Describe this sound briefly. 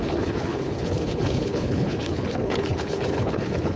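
Wind rumbling on the microphone while an electric unicycle rides along a dirt singletrack trail, with frequent sharp clicks and knocks from the trail and the gear.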